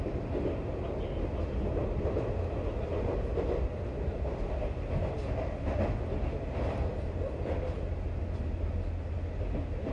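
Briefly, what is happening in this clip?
KiHa 47 diesel railcar running between stations: a steady low engine drone with rolling rumble from the wheels and occasional clicks.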